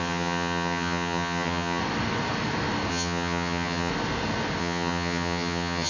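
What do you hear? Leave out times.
Fox squirrel gnawing a walnut shell: a few sharp clicks.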